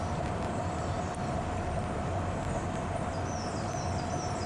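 Outdoor background noise with low rumble and a steady hum. A small bird chirps a short repeated phrase about three and a half seconds in.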